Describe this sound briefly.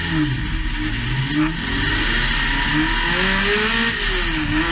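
Ferrari 360 Modena's 3.6-litre V8, breathing through a stock F430 exhaust converted to fit, revved repeatedly at a standstill. Its pitch climbs and drops several times.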